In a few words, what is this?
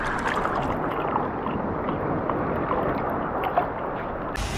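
sea water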